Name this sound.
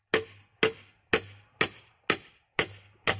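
hatchet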